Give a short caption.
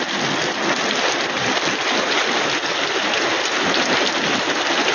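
Heavy tropical downpour: steady, dense rain hissing down evenly.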